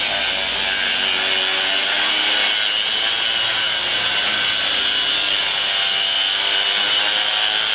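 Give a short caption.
Angle grinder with a thin cut-off disc cutting through a flat steel bar: a steady high whine over a grinding rasp. The motor's lower tone sags and recovers as the disc bites into the metal.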